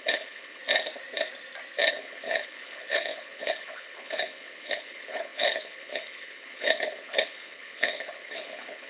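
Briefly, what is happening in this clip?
Cotswold Heritage model beam steam engine running slowly on live steam.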